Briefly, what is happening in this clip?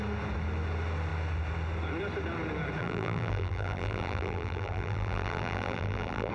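Shortwave radio broadcast coming through a receiver's speaker, with a steady low hum and a haze of static.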